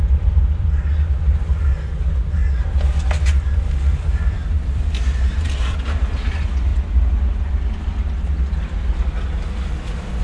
Punto Franco Vecchio, Molo, Trieste, Italy - sound in a concrete refuge
in a small concrete refuge at the waterfront, probably used to protect workers from strong waves
(SD702, DPA4060)